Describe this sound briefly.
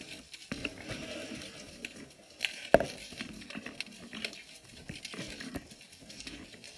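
Muffled underwater noise picked up by a GoPro inside its waterproof housing: a faint, uneven low rumble with a few sharp knocks.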